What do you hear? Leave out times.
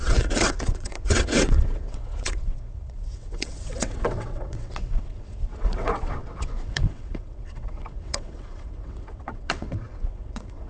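Hand saw cutting through a fallen log: a few short trial strokes.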